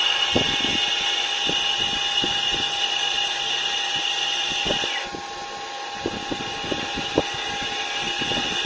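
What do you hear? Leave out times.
ABB ACS550 variable frequency drive running a motor on load test: a steady high-pitched electrical whine with a lower hum underneath.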